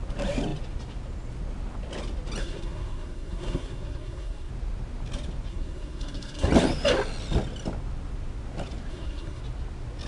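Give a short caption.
Electric motor and drivetrain of a Redcat Landslide RC monster truck on a 4S battery, whining up and falling away in several short bursts of throttle.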